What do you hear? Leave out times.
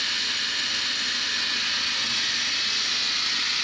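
CNC router's spindle running at speed with its saw-blade head, a steady high-pitched whine.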